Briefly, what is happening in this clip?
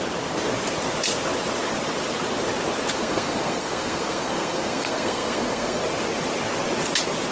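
Steady, even rushing noise of outdoor ambience, broad like running water or wind, with three sharp snaps spread through it.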